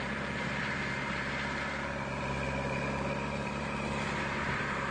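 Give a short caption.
Lamtrac LTR6125 tracked forestry mulcher running steadily, its diesel engine and Denis Cimaf 180D mulching head making a loud, even drone with only small dips in level.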